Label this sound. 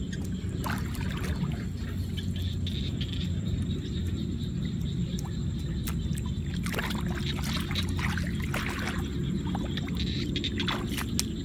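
water splashing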